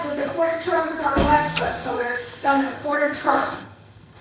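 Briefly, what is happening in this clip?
A woman's voice speaking in short phrases, in the manner of a line dance instructor calling steps.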